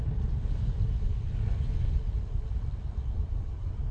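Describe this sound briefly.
Steady low rumble of wind on the microphone of a camera on a moving bicycle.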